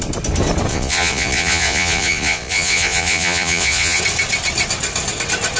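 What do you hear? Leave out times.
Hydraulic breaker on a Komatsu PC210 excavator hammering rubble.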